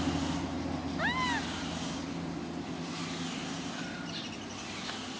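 A baby macaque gives one short squeak that rises and falls in pitch, about a second in, over a steady low motor hum that partly fades out about two seconds in.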